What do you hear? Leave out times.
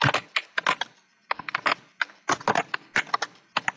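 Typing on a computer keyboard: quick, irregular keystrokes in short runs with brief pauses.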